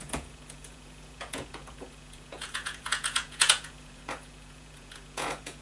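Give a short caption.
Qiyi Wuxia 2x2 speedcube being turned rapidly during a solve: quick runs of clacking plastic turns in two main bursts.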